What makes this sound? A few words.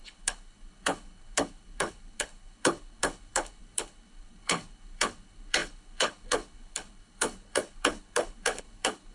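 magnetic balls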